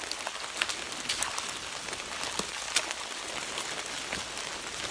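Wet snow and rain falling on the leaf-covered forest floor: a steady hiss with scattered sharp drop ticks.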